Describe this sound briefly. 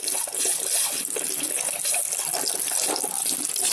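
Water rushing and splashing inside a glass-cylinder vortex fountain as it fills and its whirlpool forms.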